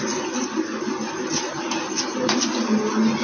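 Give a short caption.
Oiled hands pressing and shaping a soft mashed potato and grated lotus stem kabab mixture, making a moist squishing, over a steady background hum.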